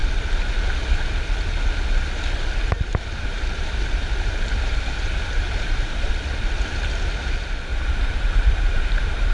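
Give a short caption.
Mountain river rushing over stony shallows, a steady hiss of water over a low rumble.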